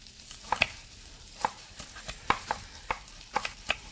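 Chef's knife slicing green onions on a wooden cutting board: about a dozen sharp, irregular knife taps on the board.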